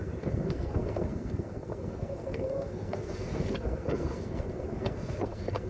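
Small open boat under way across choppy water: a steady low rumble of wind buffeting the microphone, broken by several short sharp knocks as the hull meets the waves.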